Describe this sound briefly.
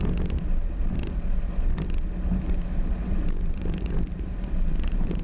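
Cessna's piston engine and propeller running at low taxi power: a steady low drone with irregular short knocks.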